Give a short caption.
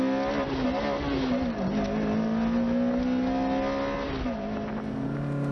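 Lotus Elise/Exige four-cylinder engine heard from inside the cabin, accelerating hard through the gears.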